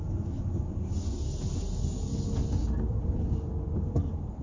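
Road and engine noise inside a moving car's cabin: a steady low rumble, with a high hiss that swells for a second or two near the middle.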